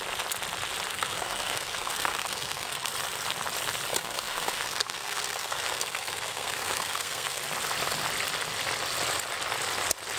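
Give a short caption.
Pot of chicken boiling hard over a wood fire: a steady bubbling hiss, with a few sharp clicks of metal utensils against the pot.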